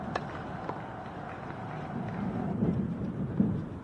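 Outdoor ambience with wind rumbling on the microphone, a sharp knock about half a second in and a fainter one a moment later.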